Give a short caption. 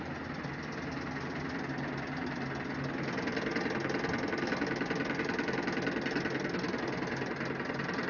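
Single-tube fabric reversing machine running.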